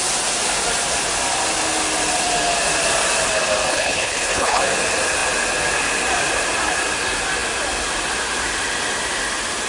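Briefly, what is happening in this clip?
Heavy rain hissing steadily over the metro station.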